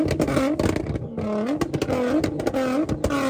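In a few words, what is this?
car exhaust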